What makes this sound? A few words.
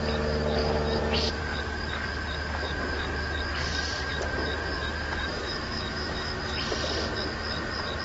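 cricket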